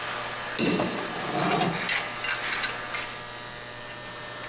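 Steel timber-framing chisel being lifted off the leather strop and handled: one sharp click about a second in, then a few faint ticks, over a faint steady electrical hum.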